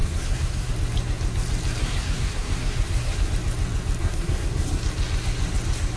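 Hot oil sizzling as batter fritters deep-fry in an iron kadhai, over a steady low throbbing hum.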